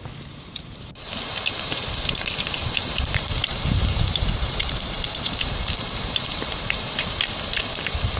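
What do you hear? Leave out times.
Fritters frying in hot oil in a pan, sizzling with many small crackles.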